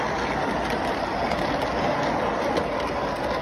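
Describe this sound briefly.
Electric model train running along its track, a steady rolling rumble with fine clicks from the wheels.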